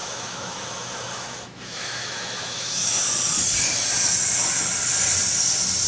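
A person's breathing close to the microphone, heard as airy hissing breaths: a softer breath, then after a short break a longer, louder one lasting about five seconds.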